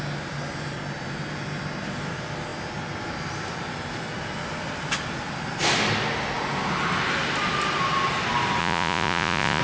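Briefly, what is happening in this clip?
P&H WP12 welding positioner's electric drive running with a steady low hum.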